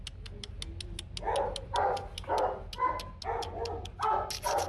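Rottweiler puppy about three weeks old yelping, a run of short calls that mostly comes from about one and a half seconds in. A fast, even clicking runs behind it.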